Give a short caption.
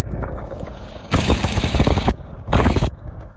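LS-swapped Chevy S10's turbocharged V8 running steadily.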